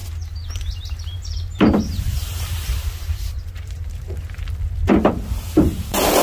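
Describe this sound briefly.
A brush scrubbing a pickup truck's ribbed bed liner in repeated strokes.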